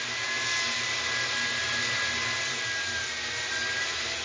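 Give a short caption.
Electric power tool running steadily with a high whine while sanding a terrazzo floor.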